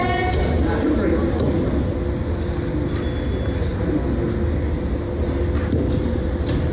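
Large gymnasium with a steady low hum and faint background voices. A voice calls out briefly at the start, and there are three short sharp knocks, one early and two near the end.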